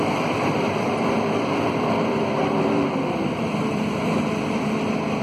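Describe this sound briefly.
Inside a Scania K230UB city bus on the move: its Scania DC9 diesel engine and ZF Ecomat automatic gearbox repeatedly climb and drop in pitch through the gears, with the radiator cooling fan howling.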